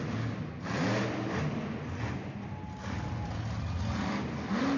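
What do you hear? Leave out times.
Monster truck's supercharged V8 engine revving hard over and over, its pitch surging up and down as the throttle is worked while the truck drives the dirt course.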